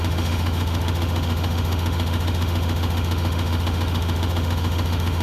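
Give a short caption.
Log skidder's diesel engine idling steadily.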